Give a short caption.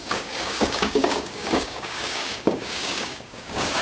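Cardboard rustling and scraping as a boxed product is pulled out of a corrugated shipping carton and set down on a countertop, with several sharp knocks of box against box and counter.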